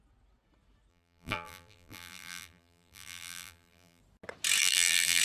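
Reynolds rear hub's freehub pawls ratcheting in a loud, steady buzz as the hub freewheels. The pawls are lightly greased, the loud setting. Before it, a clack and two short rasps as the freehub parts are fitted back into the hub.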